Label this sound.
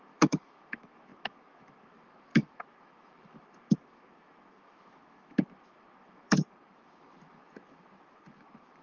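computer keyboard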